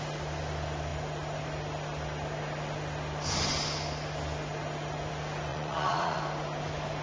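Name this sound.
breathing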